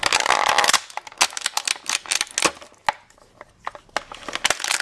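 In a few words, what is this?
plastic bag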